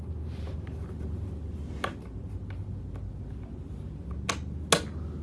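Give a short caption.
Scattered small clicks and taps of snowboard binding hardware (plastic strap parts, washers and screw) being handled and fitted by hand.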